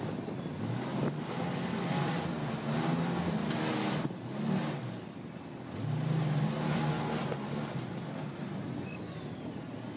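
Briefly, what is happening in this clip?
Off-road vehicle's engine under way, revving up and dropping back again over and over, its pitch climbing in steps within each pull.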